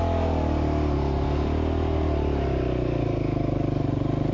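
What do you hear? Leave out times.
Sport ATV's single-cylinder engine running close by.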